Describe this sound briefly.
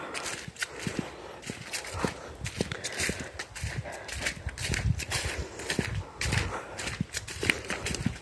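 Footsteps walking steadily on a wet, leaf-covered mud track, each step a soft crunch and squelch through the leaves and mud.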